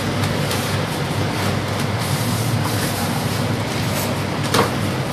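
Banana leaf rustling and rubbing against an aluminium tray as hands fold and smooth it into a cone, over a steady low hum, with one sharp click about four and a half seconds in.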